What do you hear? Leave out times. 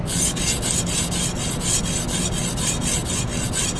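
Steel knife blade stroked rapidly back and forth across a whetstone.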